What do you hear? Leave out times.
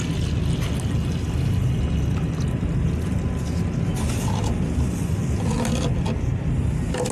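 Liquid poured from a plastic measuring cup into a plastic bottle, with the containers clicking as they are handled and a sharp knock late on, over a steady low hum.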